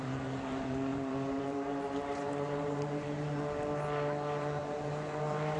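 Piston engine and propeller of an aerobatic monoplane flying overhead: a steady droning note that rises slowly in pitch, stepping up about two seconds in.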